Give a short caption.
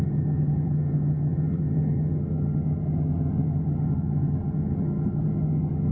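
Airbus A330-300's Rolls-Royce Trent 700 turbofan engines at high thrust in the initial climb after take-off, heard inside the cabin: a steady, loud drone holding many steady tones.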